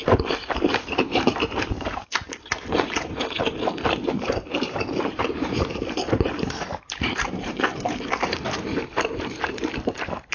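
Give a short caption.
Close-miked chewing and crunching of a meal of fresh napa-cabbage kimchi (geotjeori) with beef bulgogi and rice: a dense run of crisp crunches and wet chews, broken by a few short pauses.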